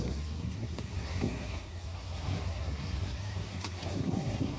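Lifted pickup truck's engine running steadily at low revs as it crawls over boulders, with a few sharp knocks about one and three and a half seconds in.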